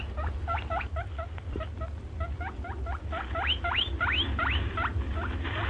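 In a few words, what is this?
animal squeaks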